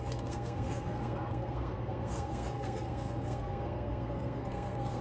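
Silicone pastry brush dabbing sugar glaze onto the hard crust of a hot sourdough loaf: faint scratchy brushing strokes, over a steady faint hum.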